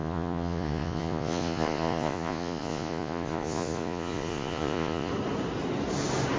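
New York City subway train running into the station close alongside the platform: a steady rumble of steel wheels on rail, with several short, high wheel squeals.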